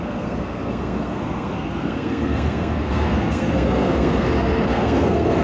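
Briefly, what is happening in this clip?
Yokohama Municipal Subway Blue Line train, set 3321 with Mitsubishi IGBT-VVVF drive, approaching through the tunnel. Its rumble grows steadily louder.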